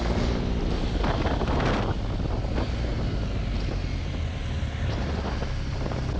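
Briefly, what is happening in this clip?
Large twin-cylinder adventure motorcycle's engine running under way with wind rush, the engine note rising and falling with the throttle through the bends.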